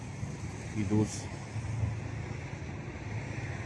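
Steady low motor-vehicle engine rumble, with a short spoken word about a second in.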